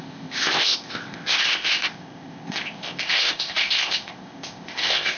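Packaging rustling and crinkling in irregular bursts as hands rummage through a box of snacks.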